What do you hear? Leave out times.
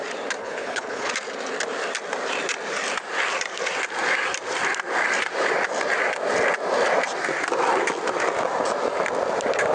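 Skateboard wheels rolling over a hard outdoor court, a steady rolling noise with frequent small clicks and knocks from the board and wheels.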